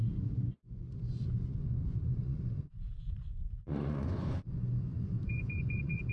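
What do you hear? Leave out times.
Steady road and tyre rumble inside a 2016 Toyota Prius's cabin as it drives.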